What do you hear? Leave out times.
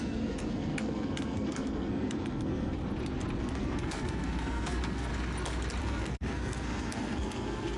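Engines of World War II armored vehicles, a Hetzer tank destroyer and half-tracks, running with a steady deep rumble, under scattered sharp cracks.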